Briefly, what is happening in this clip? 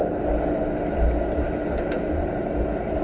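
Muffled underwater rumble of water heard through a submerged camera.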